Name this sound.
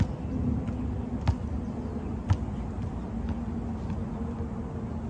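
basketball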